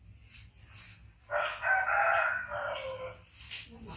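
A rooster crowing once, a single call of about two seconds that starts about one and a half seconds in and falls away at the end.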